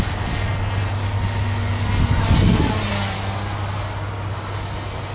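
Align T-Rex 150 DFC micro electric RC helicopter flying, its high-pitched whine dipping in pitch about two and a half seconds in and climbing back as it manoeuvres. A steady low rumble sits under it, with a louder burst just before the dip.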